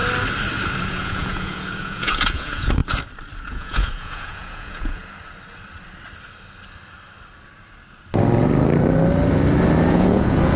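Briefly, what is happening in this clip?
Motorcycle running at highway speed, its engine drowned in rushing wind noise.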